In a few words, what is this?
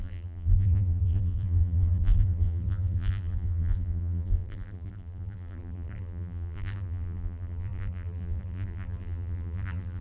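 wind and water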